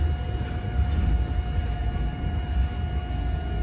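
Cabin sound of a Seoul Line 1 electric multiple unit car: a steady low rumble from the running gear, with a faint steady high hum over it.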